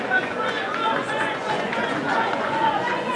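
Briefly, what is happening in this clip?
Spectators chattering, several voices overlapping with no clear words.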